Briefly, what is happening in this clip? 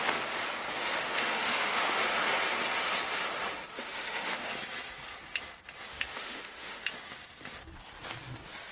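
Small Class 1 ground fireworks burning on grass.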